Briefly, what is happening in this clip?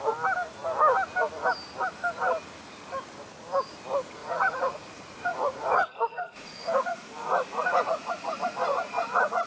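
A flock of Canada geese honking continuously, many overlapping downward-sliding calls.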